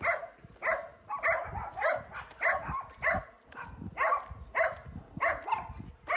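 A dog barking repeatedly at a stranger, about two short barks a second.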